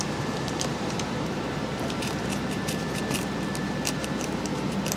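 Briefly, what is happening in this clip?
Fox squirrel gnawing through a branch: irregular sharp crunching clicks of its teeth biting into the wood, coming in clusters of several at a time.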